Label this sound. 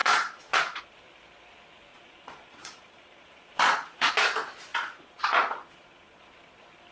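knock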